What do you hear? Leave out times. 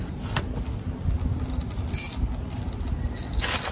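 Paper rag rustling and crinkling under a gloved hand.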